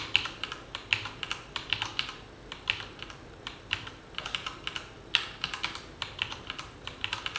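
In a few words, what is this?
keyboard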